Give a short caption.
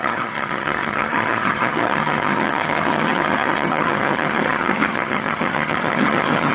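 Steam locomotive working hard.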